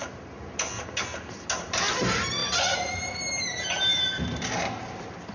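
Barred metal door clanking and rattling several times, then a drawn-out metallic squeal lasting about a second, typical of a metal door or its hinge being worked.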